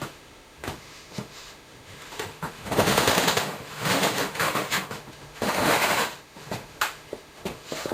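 Corded electric drill run in three short bursts, turning a steel rod that winds 12-gauge Kanthal resistance wire into a tight coil through a wooden jig, with a rapid clicking clatter. A few light clicks come before the first burst.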